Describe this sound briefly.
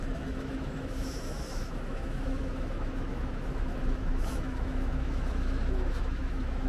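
City street background: a steady rumble of traffic with a constant low hum running under it.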